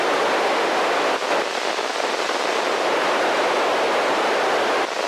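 Steady hiss of FM static from a handheld radio's speaker, squelch open on the SO-50 amateur satellite downlink while no station is transmitting.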